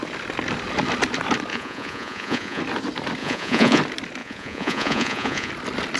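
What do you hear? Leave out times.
Mountain bike riding down a rocky trail: a dense noise of tyres on loose stone with constant rattling clicks.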